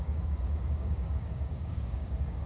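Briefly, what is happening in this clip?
Steady low rumble of a train passing at a distance.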